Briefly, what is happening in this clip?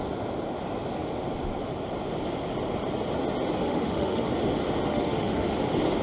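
Sea swell surging and washing over the rock ledge at the water's edge, a steady foamy rush of water that swells and eases.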